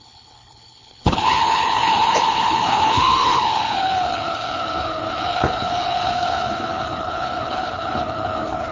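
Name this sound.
propane torch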